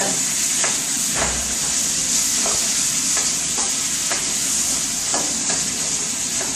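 Fresh tomatoes and garlic sizzling in hot olive oil in a frying pan, a steady high sizzle, with the stirring utensil scraping and knocking against the pan every half-second or so.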